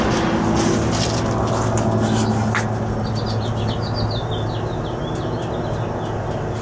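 Detroit Diesel engine of a 300 kW generator set winding down after shut-down: a steady low hum slowly fading, with one sharp tick about two and a half seconds in. A bird chirps briefly in the middle.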